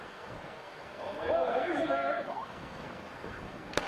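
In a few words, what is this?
gunshot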